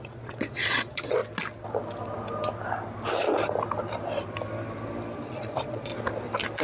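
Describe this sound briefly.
Close-miked eating sounds: fingers mixing rice and curry on a plate, and chewing with many irregular crisp clicks and crunches.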